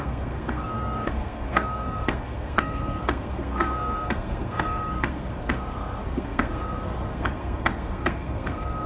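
Bicycle pump pressurizing a RoadShower water tank by hand: about one stroke a second, each with a click and a steady high squeal of about half a second.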